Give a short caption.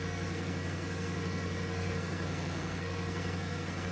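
Ford F-150's 302 Windsor 5.0-litre V8 idling steadily.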